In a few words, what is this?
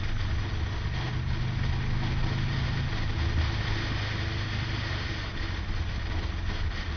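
motorcycle engine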